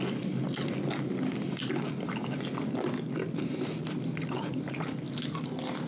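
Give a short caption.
Close-miked crunching and chewing as crisp pani puri shells and papdi chaat are bitten and eaten, with many sharp crunches scattered throughout.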